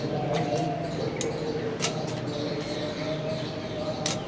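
Sharp snaps and clicks of Malabar spinach (pui shak) stems being broken and stripped by hand, several single snaps a second or two apart, over a low steady background.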